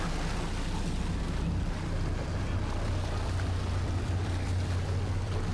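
Steady low rumble of an offshore fishing boat's engines running at idle, mixed with wind buffeting the microphone, with no break or change.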